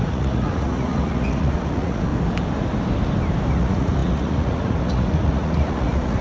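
Steady city ambience: distant road traffic, with wind buffeting the microphone.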